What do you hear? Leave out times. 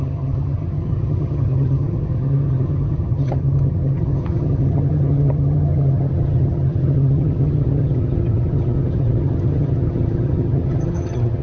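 Interior of a 2018 New Flyer XDE60 articulated diesel-electric hybrid bus pulling away.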